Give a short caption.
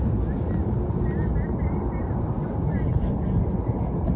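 Wind buffeting the microphone outdoors: a steady low rumble, with faint short high chirps over it.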